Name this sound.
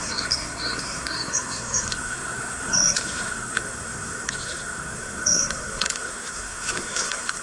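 bird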